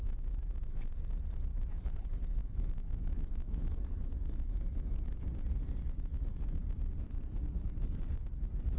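Steady low road and engine rumble heard from inside a moving vehicle's cabin, with wind buffeting the microphone.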